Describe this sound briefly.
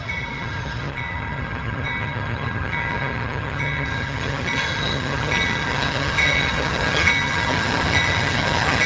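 Amtrak passenger train pulling into the station, led by a GE Genesis diesel locomotive.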